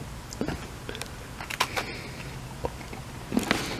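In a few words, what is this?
cookie chewing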